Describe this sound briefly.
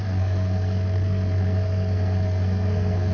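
Komatsu PC75UU mini excavator's diesel engine running under load as it digs dirt.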